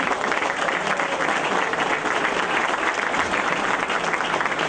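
An audience applauding: many people clapping steadily.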